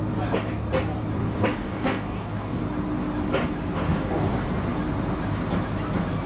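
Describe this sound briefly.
A Flexity 2 tram running along street track, heard from inside: a steady low motor hum with a few held tones, broken by irregular sharp clicks and rattles from the wheels on the rails.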